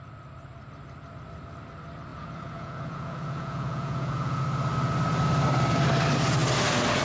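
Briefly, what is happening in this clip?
A WDP4D diesel locomotive (EMD two-stroke V16) approaches.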